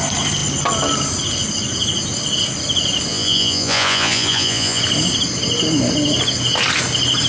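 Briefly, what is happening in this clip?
Insects chirping steadily in several high layers, one in a fast pulsing trill.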